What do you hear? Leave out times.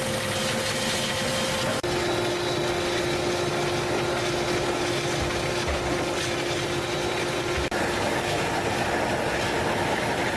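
Electric soybean grinder running steadily while soaked soybeans and water are fed through it, grinding them into soy milk slurry for tofu. A steady tone sits over an even rushing noise, and the sound shifts abruptly a few times.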